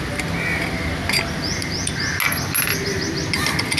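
Metal box spanner clinking against the bolts and aluminium crankcase cover of a Yamaha outboard engine as it is fitted onto a bolt: a scatter of sharp metallic clinks, the loudest about halfway through. A bird's quick run of chirps sounds in the background.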